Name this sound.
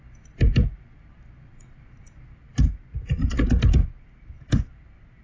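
keyboard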